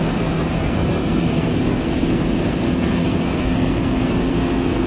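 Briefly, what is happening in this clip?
Sport motorcycle engine running at a steady highway cruise, a continuous drone that drifts slightly in pitch as the speed changes, under steady wind and road rush.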